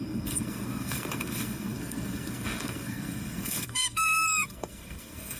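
A squeaky pet toy squeezed in its plastic packaging: a short chirp, then a louder squeak held for about half a second, about four seconds in, over a steady low background murmur.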